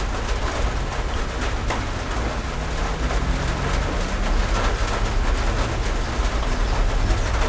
Southern Paarl, Paarl, South Africa - Rain on a tin roof
Stereo microphone under an tin roof over the entrance to the dwelling.
Connected directly to a Sony ICD-UX512F recorder. Un-edited.